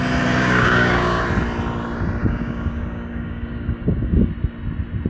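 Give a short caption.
Airliner on landing approach passing low overhead.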